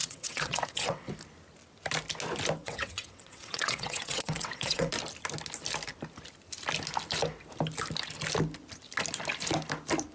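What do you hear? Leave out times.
Clear slime being worked by hand.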